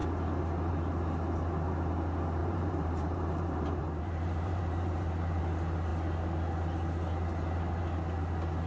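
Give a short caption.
Boeing 737 jet engines and airflow heard inside the passenger cabin in flight: a loud, steady, low drone.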